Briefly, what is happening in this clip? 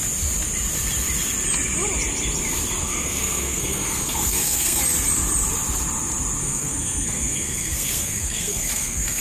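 A steady, high-pitched insect drone over a low rumbling noise, with a few faint chirps.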